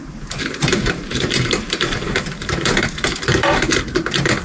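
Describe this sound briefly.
Insulated 10-gauge wires being pushed up through conduit into a metal breaker panel: irregular small clicks, taps and scraping as the wires rub against the fittings and box.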